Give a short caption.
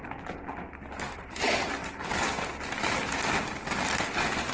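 Plastic bag of maida (all-purpose flour) crinkling and rustling as it is tipped and emptied into a large metal bowl.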